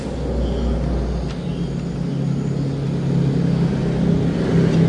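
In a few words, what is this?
motor hum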